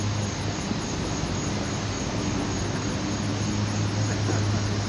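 Outdoor ambience: faint, evenly repeating high insect chirping, such as crickets, over a steady hiss and a low hum.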